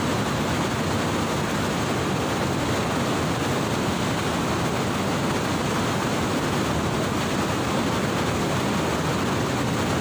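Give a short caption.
Steady rushing of fast, flood-swollen river water churning through and below a weir, an even unbroken roar with no change in level.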